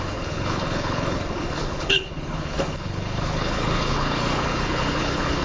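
KTM Duke single-cylinder motorcycle engine running steadily at low speed, with a short horn toot about one and a half seconds in.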